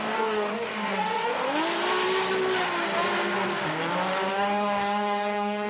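Two drift cars sliding through a corner in a tandem run: the engines rev at high rpm, their pitch rising and falling with the throttle, over continuous tyre squeal.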